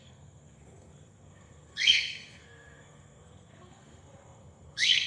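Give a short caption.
Cockatiel calling.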